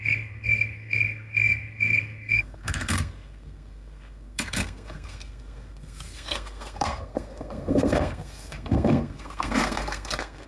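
Crickets chirping in a steady rhythm, about two chirps a second, cutting off abruptly about two and a half seconds in. Then metal instruments, scissors among them, clink and rattle sharply every second or so as they are handled in a metal tin.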